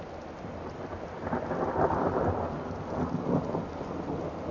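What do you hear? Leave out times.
Rolling thunder from thundersnow, in two peals.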